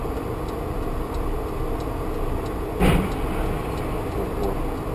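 Steady road and engine noise of a moving vehicle, with a single short thump about three seconds in.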